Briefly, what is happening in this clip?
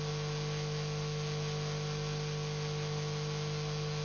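Steady electrical hum made of several constant tones, the lowest one strongest, unchanging throughout, with no speech or other sound over it.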